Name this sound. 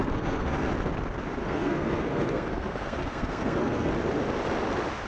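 wind noise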